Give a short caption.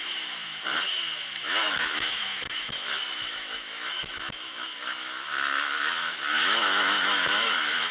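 Motocross bike's engine under hard race riding, its pitch climbing and dropping again and again as the throttle is opened and closed. Heard from a camera on the rider's helmet.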